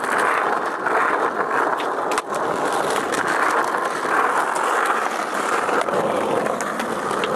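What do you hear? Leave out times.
Skateboard wheels rolling steadily on rough asphalt, with several sharp clacks of the board's tail popping and the board landing.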